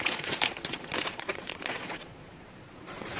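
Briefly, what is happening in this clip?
Plastic zip bag crinkling as lemon wedges are taken out of it, in irregular crackles with a couple of short pauses.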